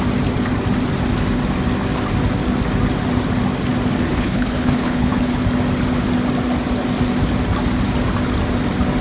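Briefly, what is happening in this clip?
Water trickling down a stacked-stone water-wall fountain, a steady running-water sound with a steady low hum underneath.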